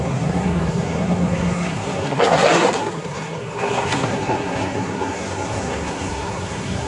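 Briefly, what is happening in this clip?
Hyster forklift engine running steadily as the truck drives.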